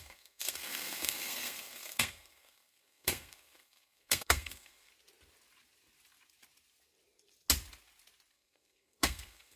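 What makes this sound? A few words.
knocks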